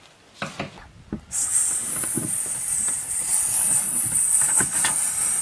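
A child making a long, steady hissing 'ssss' sound for a doll peeing on a toy toilet. It follows a few light knocks as the doll is handled and sets in about one and a half seconds in.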